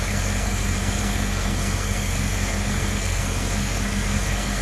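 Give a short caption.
A 1987 Ford F-150 engine idling steadily at operating temperature.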